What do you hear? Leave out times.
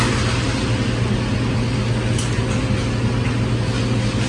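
A steady low mechanical hum with a few faint, scattered clicks.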